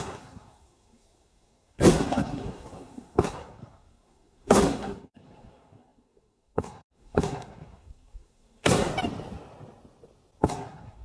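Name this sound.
fireworks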